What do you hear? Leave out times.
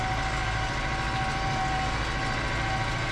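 New Holland TD85 tractor's turbo diesel engine working steadily under load while pulling a disc harrow, heard from inside the cab: a low engine drone with a steady whine from the turbo above it.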